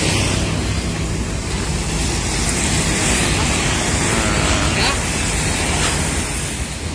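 Diesel coach engine idling with a steady low rumble, under a haze of street traffic noise.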